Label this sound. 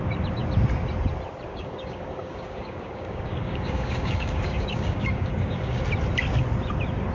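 chicken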